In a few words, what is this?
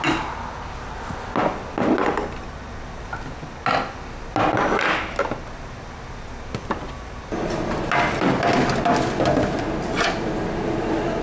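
dishes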